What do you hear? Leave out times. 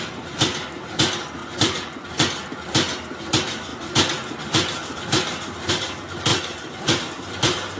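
Flywheel-driven mechanical punch press punching holes in a steel sheet.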